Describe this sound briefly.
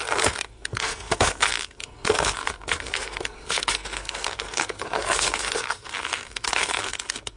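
Cardboard pizza box being stomped and crushed under heavy leather logger boots.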